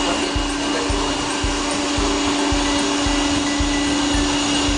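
Electric hand mixer on a stand running steadily, its beaters whipping a creamy ice cream base in a stainless steel bowl: a steady motor hum and whine with a low pulse about twice a second.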